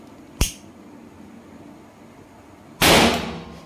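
Homemade lighter gun firing its charge of crushed match-head powder: a sharp click, then about two and a half seconds later a loud bang whose noise fades over about a second.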